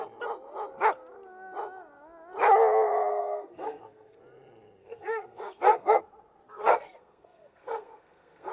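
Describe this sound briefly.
Shiba Inu dog giving a string of short barks and yips.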